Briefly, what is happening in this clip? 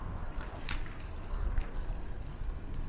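Wind rumbling and buffeting on the microphone while riding a bicycle.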